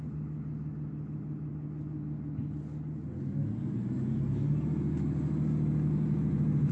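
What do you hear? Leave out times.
Cummins ISL diesel engine of a 2009 Nova Bus LFS, heard from inside the passenger cabin. Its note rises and falls in steps as the automatic transmission shifts while the bus pulls away and slows in traffic.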